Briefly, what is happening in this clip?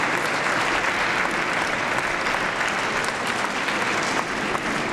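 Audience applauding steadily after a concert.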